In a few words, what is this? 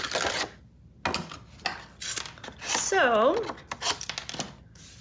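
paper punch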